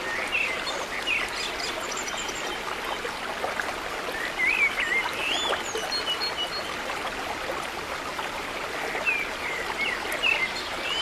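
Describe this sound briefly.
Steady rush of running water, with birds chirping.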